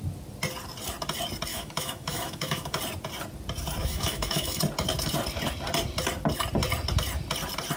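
Metal spoon stirring slime in a glass bowl: faint scraping with irregular light clicks of the spoon against the glass. The clicks start about half a second in and grow a little louder in the second half.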